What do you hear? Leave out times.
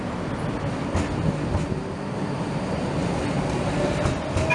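Porto Metro light-rail trams passing on street track, the wheels rumbling on the rails.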